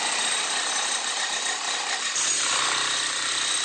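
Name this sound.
demolition hammer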